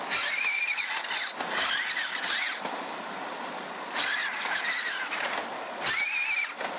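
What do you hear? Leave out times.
Radio-controlled crawler truck's electric motor and gears whining in stop-start bursts, rising and falling in pitch as the throttle is worked, with sharp clicks between bursts. A steady hiss of running creek water sits underneath.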